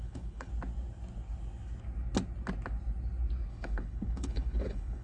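Buttons on a handheld automotive scan tool clicking irregularly, a dozen or so short clicks as it is stepped through its menus to read engine trouble codes, over a steady low hum.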